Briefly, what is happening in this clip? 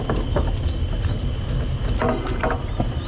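Bicycle rolling over a wooden boardwalk, rattling with scattered knocks as the tyres cross the planks, under a steady rumble of wind on the microphone.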